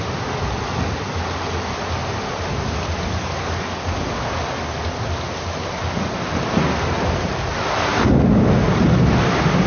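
Heavy rain pouring steadily. A little over seven and a half seconds in, a sudden loud thunderclap breaks out and rumbles on for a few seconds, with smaller rumbles after it.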